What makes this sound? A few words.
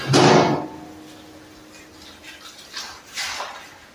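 car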